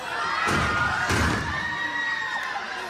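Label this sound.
wrestling slam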